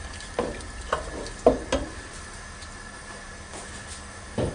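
Wooden spoon stirring a stew in a stone-coated cooking pot, knocking against the pot four times in the first two seconds and once more near the end.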